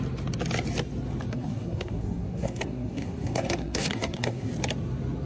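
Shopping cart rolling across a store floor: a steady low rumble with scattered sharp clicks and light rattles.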